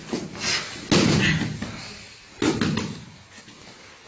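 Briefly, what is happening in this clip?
Thuds and slaps of a body being thrown down and pinned on padded martial-arts mats.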